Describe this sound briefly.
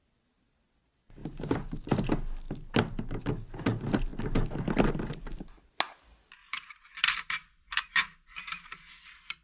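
A ceramic plate set down with a knock.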